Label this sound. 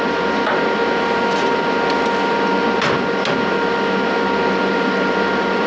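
welder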